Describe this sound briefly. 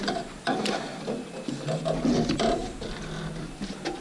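Scattered knocks and clicks on a boat deck as a freshly netted fluke is handled in a landing net, with a faint murmur of voices behind.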